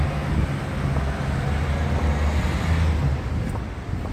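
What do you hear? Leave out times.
Street traffic of cars and vans driving by.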